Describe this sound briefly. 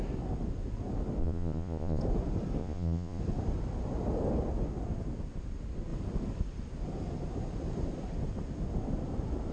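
Airflow buffeting the action camera's microphone during a paraglider flight.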